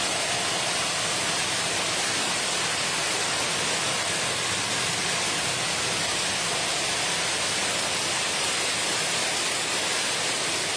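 Heavy rain pouring down in a steady, loud hiss.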